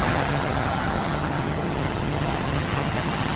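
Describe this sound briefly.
Ocean surf breaking and washing up a sandy beach.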